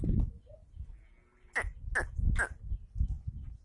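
A herd of goats on the move, with a low rumble of movement at the start. Then three short, sharp, downward-sweeping calls come about half a second apart near the middle.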